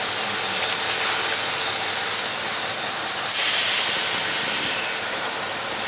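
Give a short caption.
Heavy all-terrain mobile crane running with a steady mechanical rumble.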